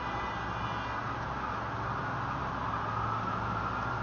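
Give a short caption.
Steady city street noise with traffic hum, holding at an even level.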